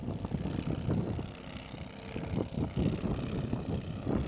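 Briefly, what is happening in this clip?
Home-built Fokker Eindecker replica's engine opening up to full power for the take-off run.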